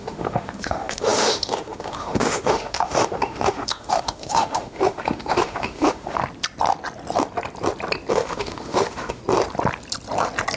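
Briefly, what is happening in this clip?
Close-miked eating of instant ramen noodles.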